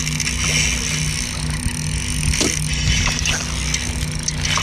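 Spinning reel being cranked to bring in a hooked wiper (hybrid striped bass), with a few sharp clicks, over a steady low hum from the boat.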